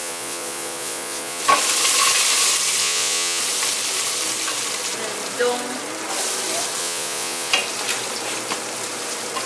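Curry leaves, ginger and garlic sizzling in hot oil as the base for dal, stirred in the pan. A steady hiss that swells about one and a half seconds in, with a few sharp knocks of the utensil against the pan.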